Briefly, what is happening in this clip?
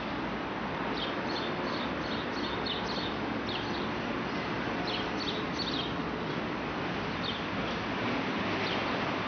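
City ambience: a steady hum of distant traffic, with birds chirping in short, high calls scattered throughout.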